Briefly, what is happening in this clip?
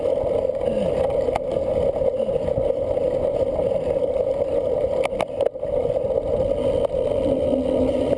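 Cyclocross bike in motion: a steady rush of wind and tyre noise, crossed now and then by short clicks and rattles from the bike.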